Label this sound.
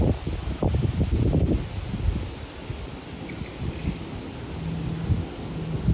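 wind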